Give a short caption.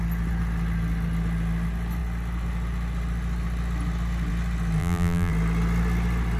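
Heavy diesel engine of an earthmoving machine running steadily.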